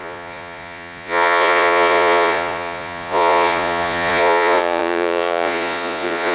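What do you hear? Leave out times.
Amtrak GE P42DC locomotive horn blowing a series of long and short blasts.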